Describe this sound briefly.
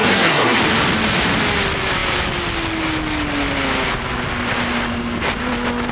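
Onboard sound of a 2003 Kawasaki Ninja ZX-6R 636's inline-four engine at track speed, with steady wind rush.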